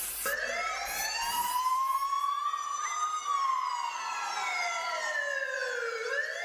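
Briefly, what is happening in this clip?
Loud edited dance-routine soundtrack over loudspeakers: choppy bursts of harsh, static-like noise broken by short silences.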